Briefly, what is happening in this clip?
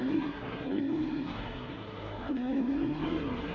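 Enduro dirt bike engine under hard riding, its note rising and falling continuously as the throttle is worked, with many brief drops where the throttle is chopped.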